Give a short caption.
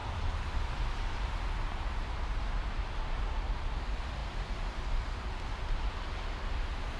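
Steady city street ambience: a constant low rumble and hiss of traffic, with no single event standing out.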